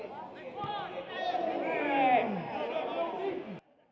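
Several footballers' voices shouting and calling to each other during play, overlapping, with the loudest call a little after two seconds in; the sound cuts off abruptly near the end.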